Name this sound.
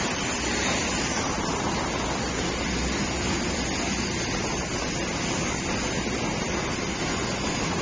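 freight train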